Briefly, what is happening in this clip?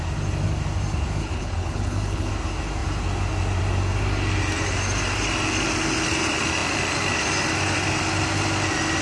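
Idling V8 of a 2009 Pontiac G8 GT with a ProCharger D1 supercharger and a custom-ground cam, running at a steady idle.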